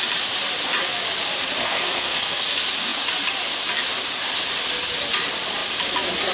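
Shredded cabbage sizzling and steaming on a hot iron teppan griddle as metal spatulas chop and toss it: a steady hiss, with a few light clicks of the spatulas on the iron.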